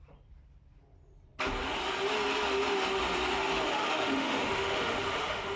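Starter motor cranking a Honda D15Z4/D16Z6 SOHC VTEC four-cylinder with its spark plugs out and the distributor unplugged, so it spins freely without compression or firing, to prime the oil pump and filter. It starts suddenly about one and a half seconds in, runs steadily for about five seconds, and eases off a little toward the end on a weak battery.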